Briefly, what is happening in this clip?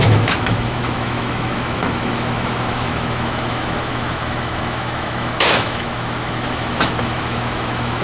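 Hard candy forming machine running with a steady low hum.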